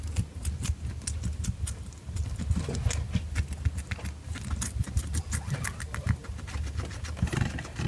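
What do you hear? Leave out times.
Skinny pig (hairless guinea pig) chewing a cherry tomato.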